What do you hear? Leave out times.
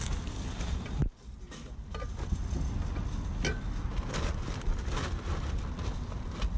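Handling noise of goods being loaded into a car boot: rustling and crackling of packaging with scattered light knocks.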